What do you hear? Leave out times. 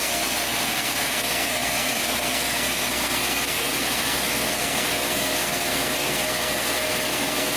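Sawmill's saw machine running steadily, a constant mechanical drone with steady tones over a noisy hiss, while a timber plank is fed along its carriage table.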